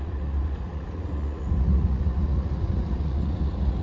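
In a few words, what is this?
car engine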